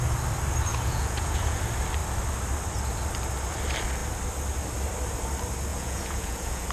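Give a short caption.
Insects chirring steadily in a high, even band, over a low steady rumble, with a few faint scattered ticks.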